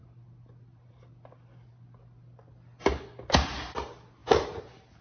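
Push-down plastic vegetable chopper slammed shut three times, forcing radishes through its grid blade: three hard clacks within about a second and a half, past the middle, each with a short rattle. Before them there are only a few faint clicks over a low steady hum.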